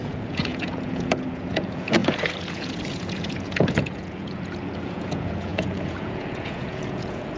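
Several knocks and clunks of gear being handled on a fishing kayak, the loudest about two and three and a half seconds in, over steady wind and water noise.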